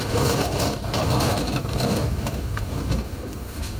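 Small wheels of a miniature doll-scale pinboard frame rolling and scraping across a surface in a few uneven pushes, a low rumble with light rattling.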